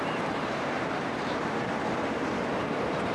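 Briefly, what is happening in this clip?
Steady outdoor background noise with no clear single source.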